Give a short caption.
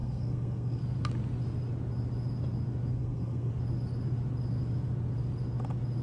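Steady low machine hum, unchanging in level, with a faint pulsing high whine above it and a few faint ticks.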